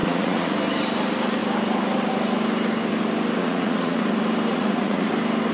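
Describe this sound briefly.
Steady outdoor background noise with a low, even hum.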